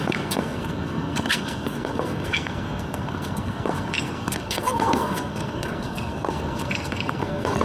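Tennis rally on a hard court: sharp pops of the racquets striking the ball and the ball bouncing, one every second or two, with footsteps and a brief shoe squeak.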